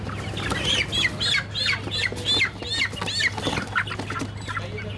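Desi hens squawking while they are handled and pushed into cardboard boxes: a quick run of sharp, falling squawks in the middle, with scattered knocks and scuffling.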